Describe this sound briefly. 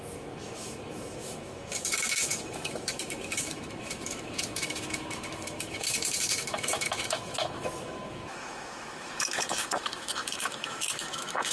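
Small screws and a cut tin can clinking and scraping against a metal frying pan as they are handled and fitted: irregular sharp metallic clinks, some with a short ring.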